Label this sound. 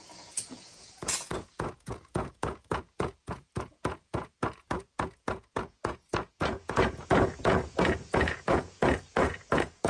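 cleaver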